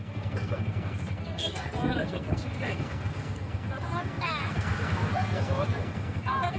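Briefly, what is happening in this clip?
Auto-rickshaw engine running steadily with a low, pulsing drone, heard from inside the cabin.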